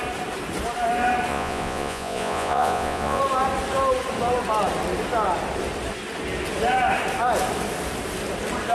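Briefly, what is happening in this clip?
Indistinct voices talking and calling out, echoing in an indoor pool hall, over a steady low rumble.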